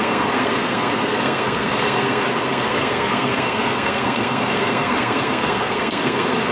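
Steady bubbling hiss of food cooking in a lidded pot on the stove, with a few light clicks, the sharpest about five and a half seconds in.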